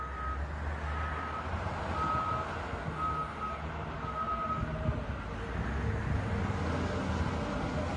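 Caterpillar 950K wheel loader's diesel engine running while its backup alarm beeps five times, about once a second, stopping about halfway through. A wavering whine comes in near the end over the engine.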